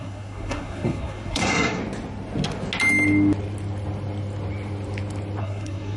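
Microwave oven being started: the door shuts with a loud knock, a short beep sounds about two and a half seconds in, then the oven hums steadily as it runs.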